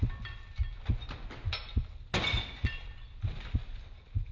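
Mirror glass cracking and breaking as the panel is struck from behind, with the biggest crash about two and a half seconds in. Underneath runs a steady heartbeat-like thumping pulse.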